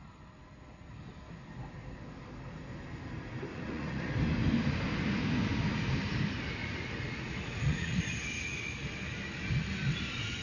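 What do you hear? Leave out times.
Double-deck TGV high-speed train arriving at a station platform.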